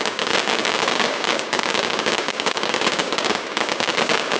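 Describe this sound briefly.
Professional fireworks display in its closing barrage: a dense, nonstop stream of rapid bangs and crackling from many shells going off at once.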